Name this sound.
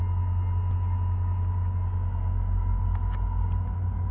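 diesel locomotive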